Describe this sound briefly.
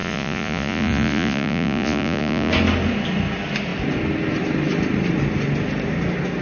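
Electric hair clipper buzzing steadily as it trims hair at the nape of the neck.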